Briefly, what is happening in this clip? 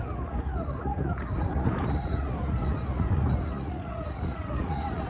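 Riding a two-wheeler through city traffic: steady engine, road and wind noise.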